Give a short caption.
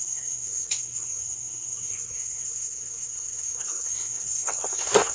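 Steady, high-pitched drone of insects in tropical forest.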